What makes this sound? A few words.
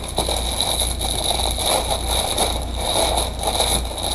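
plastic bag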